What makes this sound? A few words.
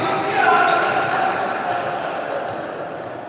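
volleyball cheering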